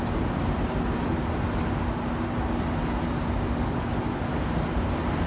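Steady hum of an E353 series electric express train standing at the platform with its doors shut, ready to depart: an even rumble with one steady low tone.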